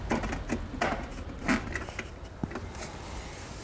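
Several light plastic clicks and knocks of a diagnostic cable plug being handled and fitted into the diagnostic port inside a scooter's plastic glove box, the loudest about a second in.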